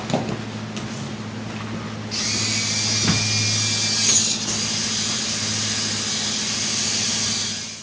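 A 5-volt continuous-rotation hobby servo starts about two seconds in and whirs steadily for about five seconds. It winds a nylon cord on its drive pulley to pull the camera slider's plate along the rail, then stops just before the end. Light clicks come before it starts.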